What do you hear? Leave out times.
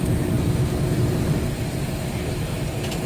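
Steady low hum inside the cabin of a parked Airbus A330-200, its air-conditioning and ventilation running, with faint steady tones over it and a few light clicks.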